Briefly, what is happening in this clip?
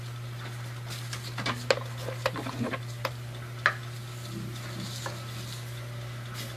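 Plastic rolling pin rolling cookie dough flat on a wooden cutting board: soft rubbing with scattered light knocks of the pin on the board.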